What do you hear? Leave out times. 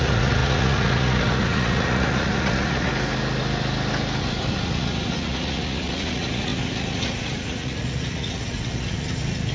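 John Deere lawn tractor's engine running steadily while it tows a core aerator around the yard.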